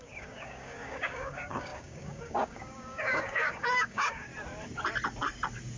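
Young Fayoumi chickens clucking and calling in short bursts, with a cluster of quick sharp calls and clicks around the middle.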